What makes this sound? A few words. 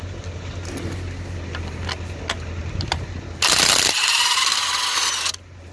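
impact wrench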